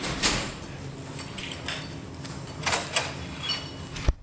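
Scattered knocks and clicks of laboratory glassware and a clamp stand being handled on a bench, with a brief glassy ring about three-quarters of the way through.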